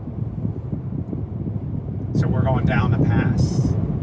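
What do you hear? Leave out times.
Steady road and engine rumble inside a car's cabin at highway speed.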